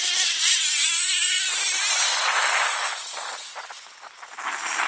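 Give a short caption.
Hot Bodies Lightning GTX2's twin .26 nitro engines running at high revs as the RC car drives across grass, the pitch climbing and dropping as the throttle is worked.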